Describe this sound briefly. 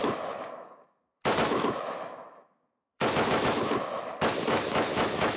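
Daniel Defense Mk18 pistol with a 10.3-inch barrel firing 5.56 rounds.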